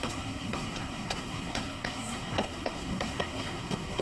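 Irregular light knocks and clicks, about a dozen over a few seconds, as a seat and the metal frame of a ladder tower stand are handled.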